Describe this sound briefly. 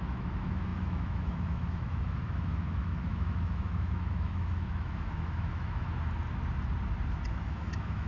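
Steady low rumble of distant traffic.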